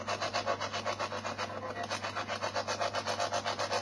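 Spirit box sweeping through radio stations: a choppy run of static bursts, about six a second, over a steady low hum.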